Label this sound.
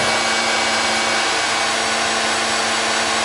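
mixer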